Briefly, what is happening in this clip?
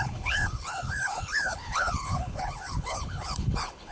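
Brittany puppies whimpering and yipping.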